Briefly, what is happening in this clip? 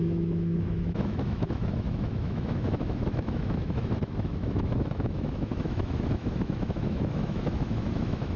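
Bass boat's outboard motor powering up and running at speed.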